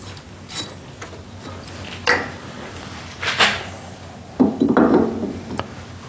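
A few light metallic clicks and short scrapes as a small electric motor's cylindrical body is pushed into the freshly bored steel eccentric held in a lathe's 4-jaw chuck for a test fit. The sharpest click comes about two seconds in, with a little run of scrapes and clicks around four and a half seconds in.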